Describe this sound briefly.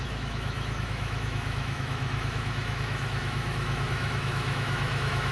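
Freight train led by Wabtec ES44ACi diesel-electric locomotives working up a steep grade. The engines' steady low drone grows louder as the train approaches.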